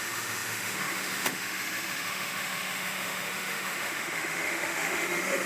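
The 2005 Dodge Ram 3500's 5.9-litre common-rail Cummins inline-six turbo diesel idles steadily and grows a little louder near the end. There is a single sharp click about one and a half seconds in.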